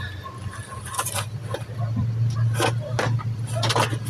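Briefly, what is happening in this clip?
Footsteps scuffing and crunching on a dirt path, with cloth rustling, in irregular bursts over a low steady hum.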